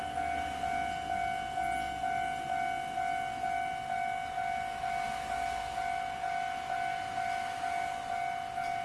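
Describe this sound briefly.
Railway level-crossing warning bell ringing, a rapid, evenly repeated ding on one steady pitch, warning that a train is approaching.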